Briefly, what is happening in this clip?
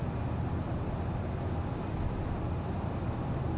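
Steady low rumble of a car cruising on a motorway, heard from inside the cabin: tyre and road noise mixed with engine drone, unchanging throughout.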